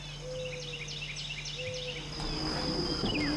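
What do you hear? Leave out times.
Outdoor evening ambience: birds calling in repeated short sweeping phrases and chirp trains.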